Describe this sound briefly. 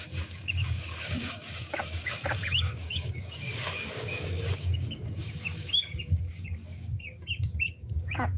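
A brood of ducklings peeping over and over among adult ducks: many short, high calls one after another.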